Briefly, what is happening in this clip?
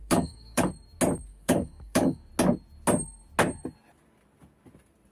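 Hammer driving nails into wooden boards.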